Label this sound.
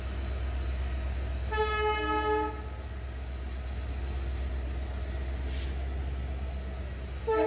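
train horn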